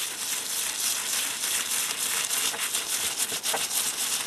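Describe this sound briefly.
A toothbrush scrubbing a wet, ornately cast iron lock faceplate.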